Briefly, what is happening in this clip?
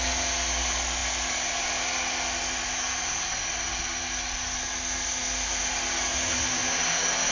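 Align T-Rex 450 V2 electric RC helicopter in flight: a steady high electric-motor whine over the hum of the spinning rotor, shifting as it manoeuvres.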